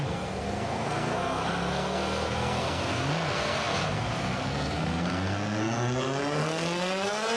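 Drag racing cars launching and accelerating hard down the strip, their engine pitch climbing through the gears with a drop at a shift about three seconds in. The pitch then rises steadily and is loudest near the end.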